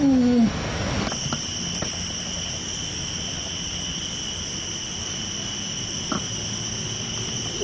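A short falling vocal cry, then a steady high-pitched insect drone that starts abruptly about a second in and holds on evenly, with a few faint clicks.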